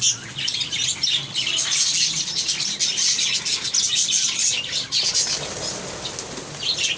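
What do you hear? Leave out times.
A flock of budgerigars chattering with fast, high warbling chirps, and some wing flapping.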